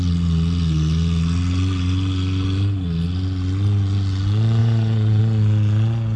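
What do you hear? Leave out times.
Off-road 4x4 vehicle engine running.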